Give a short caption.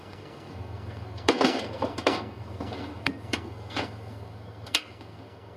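Metal clanks and knocks of camp cooking gear being handled: a two-burner camp stove in its metal case set down on a picnic table and its lid opened, with a run of sharp knocks over a steady low hum.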